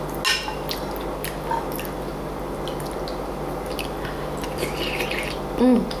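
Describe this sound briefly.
Close-up eating sounds of noodle soup: soft, scattered mouth clicks and chewing, with a few sharper clicks.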